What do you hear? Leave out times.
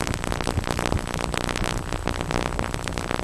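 Steady static hiss full of irregular crackles and clicks, a noise-only soundtrack with no sound from the crane or the building site.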